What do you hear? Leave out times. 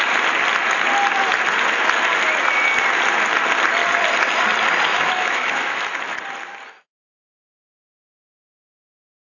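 Audience and choir applauding steadily, with voices calling out over the clapping.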